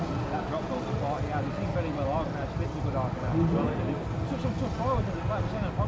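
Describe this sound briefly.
A man talking continuously over a steady low background rumble.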